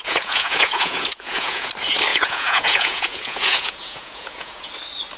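Dense rustling and crackling for about four seconds. It then drops to a quieter outdoor background with a few faint bird chirps.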